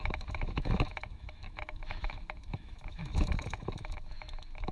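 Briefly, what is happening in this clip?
Mountain bike ridden over a rough forest dirt trail: a continuous rumble and rattle from the tyres and bike, with frequent knocks as it goes over bumps.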